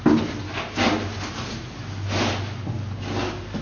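Handling noises on a steel deck plate: a sharp knock about a quarter second in, then rustling and scraping as a gloved hand takes hold of a plastic jug and lifts it, over a low steady hum.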